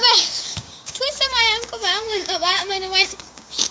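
A child's voice without clear words: a high rising exclamation at the start, then a long, wavering sung or drawn-out call from about a second in to near the end, with a short knock just before the call begins.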